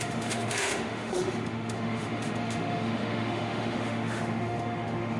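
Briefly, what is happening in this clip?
MIG welder tack-welding the segments of a carbon-steel 90° duct elbow: a few short bursts of arc crackle.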